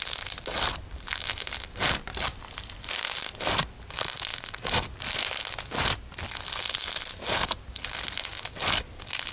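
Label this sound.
slime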